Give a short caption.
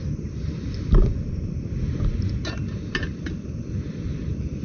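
Sharp metal clinks from a titanium camping pot, its lid and a mug being handled at a gas-canister stove, over a low rumble.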